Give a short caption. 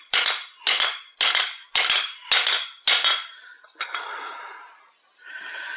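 Hammer blows on steel at the anvil while forging an axe head, each strike ringing briefly.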